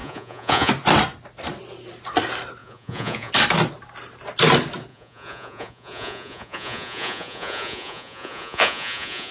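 Several sharp knocks and thumps, about five in all: a close pair about half a second in, two louder ones around three and a half and four and a half seconds in, and one more near the end, over a faint low hum.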